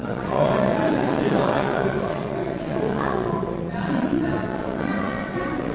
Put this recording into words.
ambiente zur eröffnungsvernissage der galerie schmidla, gesprächsfetzen von gästen, schritte, vermischt mit den klängen einer videoinstallation von egbert mittelstädt, soundmap nrw - social ambiences - sound in public spaces - in & outdoor nearfield recordings